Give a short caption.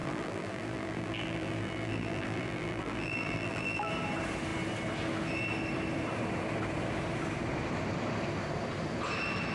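Hydraulic CNC press brake running with a steady machine hum. Short high-pitched whines come and go over it.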